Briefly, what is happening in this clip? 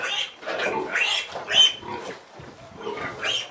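Month-old piglets squealing in a run of short, shrill squeals.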